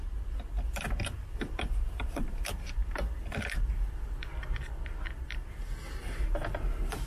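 Irregular small plastic clicks and taps from a screwdriver and fingers working the latches of car wiring connectors behind the centre-console trim. Most come in a cluster in the first half, with a couple more near the end.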